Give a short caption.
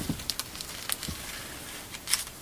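Irregular light clicks, taps and faint rustles of hands handling dried flowers and small items over a silicone coaster mould.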